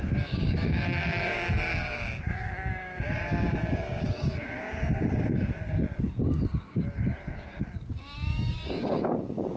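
Sheep and lambs bleating, several calls overlapping one after another, with a loud long bleat near the end.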